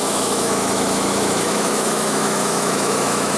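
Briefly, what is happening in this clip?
Wood-Mizer LX150 portable bandsaw mill running steadily, its engine under load as the band blade cuts through a white pine log.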